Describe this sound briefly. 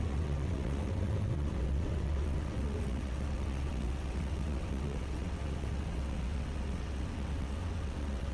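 Ride inside a moving New Flyer Xcelsior XN40 natural-gas city bus.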